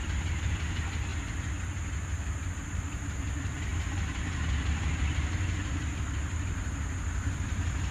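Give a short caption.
Two GE B23-7 diesel-electric locomotives approaching from a distance: a steady low engine rumble that grows slowly louder.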